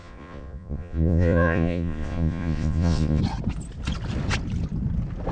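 A large snapper being scooped from the water in a landing net and hauled aboard a jet ski: splashing, knocks and rattles of the net and rod, over a rumble of wind on the microphone that starts about a second in.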